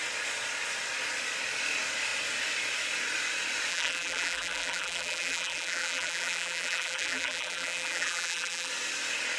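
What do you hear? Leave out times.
A steady, even hiss with no break or change.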